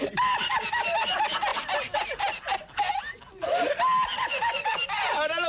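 A man laughing hard in quick, repeated high-pitched bursts, with a brief break about halfway through.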